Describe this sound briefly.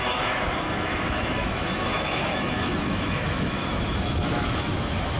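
Twin rear-mounted GE CF34 turbofans of a Bombardier CRJ regional jet at takeoff power during its takeoff roll: a steady high jet whine over a rumble.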